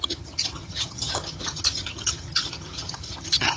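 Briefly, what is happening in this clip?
A person eating rice and curry by hand, sped up threefold: a quick, irregular run of small wet chewing and mouth clicks.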